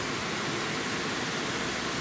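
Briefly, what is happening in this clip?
Torrential rain pouring down as a steady, dense rushing noise.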